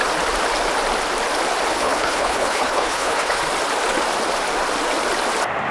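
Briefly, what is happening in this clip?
Steady rushing of flowing water, an even hiss with no distinct events.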